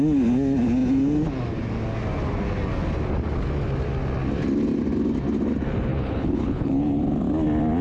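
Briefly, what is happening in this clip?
Motocross bike engine heard from on board, repeatedly revving up and dropping back as the throttle opens and closes around the track, with brief easings of throttle between bursts.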